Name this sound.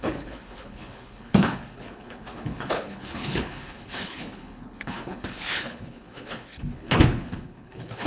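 door and paper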